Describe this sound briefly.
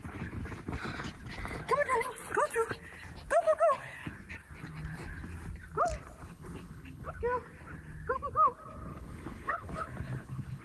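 A small Schipperke dog and its handler's voice during an agility run: short, high-pitched yaps and calls.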